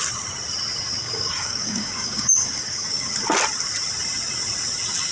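Steady high-pitched insect drone, with one short, sharp chirp a little before the middle and a brief knock about a second later.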